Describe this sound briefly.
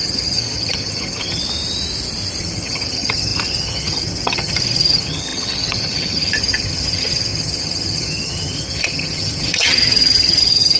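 Rural insect chorus: crickets giving a steady high-pitched buzz.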